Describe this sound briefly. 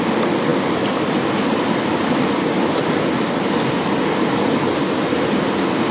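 Steady, loud rush of water, an even hiss with no let-up.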